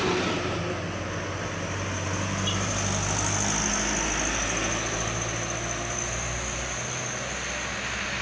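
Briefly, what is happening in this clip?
Trucks passing close at speed one after another, their diesel engines running loud over steady tyre and road noise.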